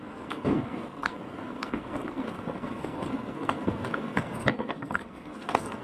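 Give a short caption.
Close-miked chewing and crunching of dry clay: many irregular sharp crackles and snaps.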